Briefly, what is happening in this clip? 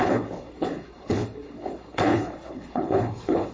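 Wooden rolling pin rolling dough thin on a wooden chopping board, knocking against the board with each stroke.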